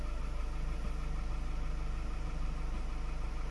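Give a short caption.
Van engine idling steadily just after a start.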